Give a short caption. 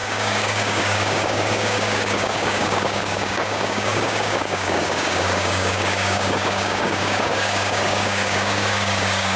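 Long-tail boat's engine running at a steady drone.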